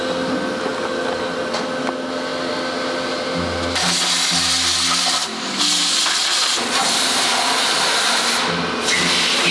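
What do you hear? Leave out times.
Factory machinery running: a steady low hum with a hiss over it.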